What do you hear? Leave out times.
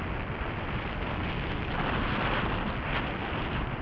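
Wind buffeting a camera microphone on a moving rider, over the rumble of tyres rolling on a gravel track.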